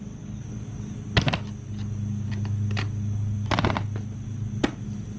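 Knocks of a BOARDUP E folding electric skateboard handled on asphalt: two loud sharp knocks, about a second and a half and about three and a half seconds in, the second as a foot steps onto the deck, then a smaller click a second later, over a steady low hum.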